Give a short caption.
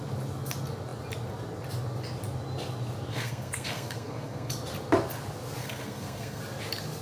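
Steady low hum of room machinery.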